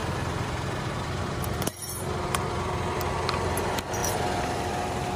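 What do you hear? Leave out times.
A car creeping over objects on asphalt.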